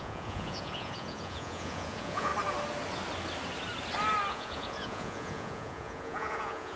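Birds calling: four short nasal quacking calls spaced about two seconds apart, with faint high chirps between them, over a steady wash of surf.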